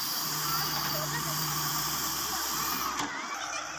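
Hitachi EX100WD wheeled excavator's diesel engine running under load, with its hydraulics working as the boom swings the loaded bucket round; a steady hum holds from about half a second to two seconds in.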